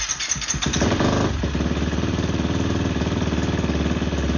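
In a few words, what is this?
dirt bike engine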